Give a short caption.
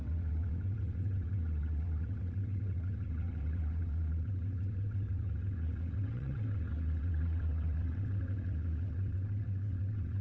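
Vehicle engine idling steadily with a deep, low drone.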